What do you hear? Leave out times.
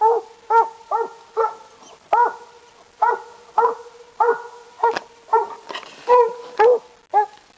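Black-and-tan coonhound treeing.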